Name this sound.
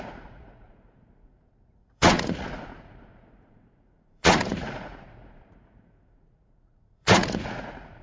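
rifle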